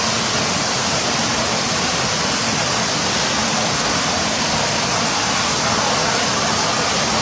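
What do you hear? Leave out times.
Steady rush of water falling from an overhead rain-curtain shower fixture and splashing into a pool.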